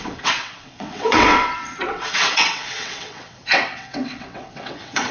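Several metal knocks and clanks from a manual tube bender being set up by hand. The loudest comes about one and a half seconds in and rings briefly like struck steel.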